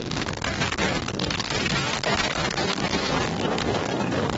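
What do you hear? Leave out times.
Motorcycle running at road speed with heavy wind rush on the microphone.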